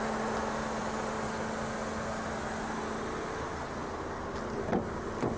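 A steady low hum, then two sharp clicks about half a second apart near the end: a car's driver door handle and latch being opened.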